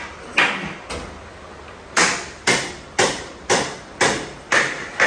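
Hammer blows on kitchen cabinet parts being fitted: a couple of separate strikes, then a steady run of about two strikes a second.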